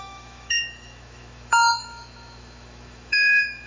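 Three bell-like chime tones, one at a time about a second apart and each a different pitch, each starting sharply and ringing away; the third is held longest.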